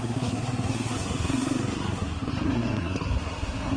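Dirt bike engine running steadily at low revs, with a brief rise and fall in revs about halfway through.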